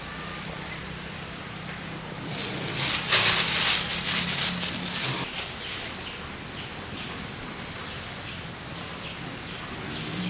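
Insects chirring steadily in high, continuous tones. A brief rustling noise, the loudest sound, comes about three seconds in.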